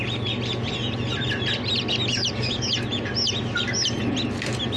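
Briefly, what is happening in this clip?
A brood of newly hatched domestic chicken chicks peeping continuously.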